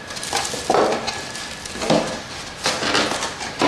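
Cardboard boxes being handled on a table: a handful of short knocks and scrapes as boxes are set down, shifted and picked up, the loudest about half a second in and near the end.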